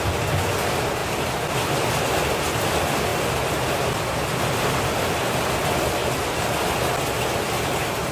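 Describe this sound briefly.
Heavy rain pouring down: a steady, loud hiss with no let-up.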